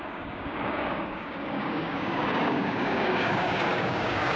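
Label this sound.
aircraft engine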